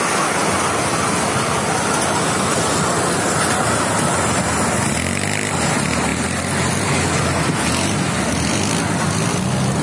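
Open mini tourist train running along its track: a steady, loud running rumble, with a low hum joining in about halfway through.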